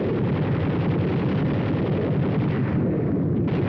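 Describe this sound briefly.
Dense, unbroken din of gunfire and explosions over a constant rumble: a strafing attack by F-80 jets as dubbed on a film soundtrack. The hissing top of the noise drops away and returns several times.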